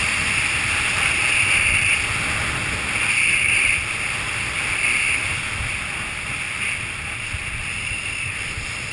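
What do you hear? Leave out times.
Wind rushing over an action camera's microphone during a fast speedriding descent, with skis sliding over snow.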